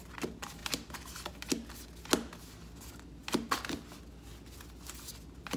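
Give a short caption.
Tarot cards being taken off a deck one at a time and dropped onto a pile on a table: a run of irregular soft card snaps and slaps.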